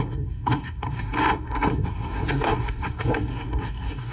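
Paper banknotes and a clear plastic binder envelope rustling as cash is slid into the pocket, with scattered light clicks, one sharp click a little past halfway and another near the end.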